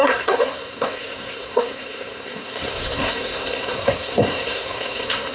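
Pieces of meat on the bone sizzling in butter, onion and pepper paste in a metal pressure-cooker pot as they are stirred with a wooden spoon, with a few sharp knocks against the pot, mostly in the first second and once more near the end.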